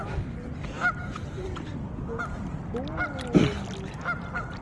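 Geese honking over and over in short calls, with one sharp knock about three and a half seconds in.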